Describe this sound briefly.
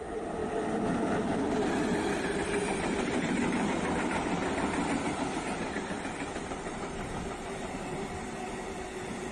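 Electric locomotive and a long container freight train approaching and passing close by.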